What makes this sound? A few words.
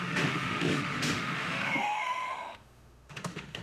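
toy train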